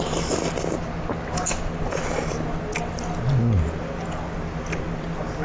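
Close-up eating sounds of pho: a few short slurps of rice noodles early on, then wet chewing, with chopsticks and a spoon clicking against the ceramic bowl. A brief low falling hum comes about halfway through.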